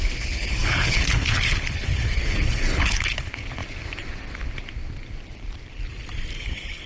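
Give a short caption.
Sea surf washing and splashing around a kayak as it is paddled through breaking waves, with wind rumbling on the action camera's microphone.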